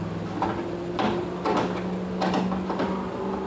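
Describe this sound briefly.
Clicks and knocks of the plastic and metal parts of an elliptical bike's console being handled and fitted to its post with a screwdriver.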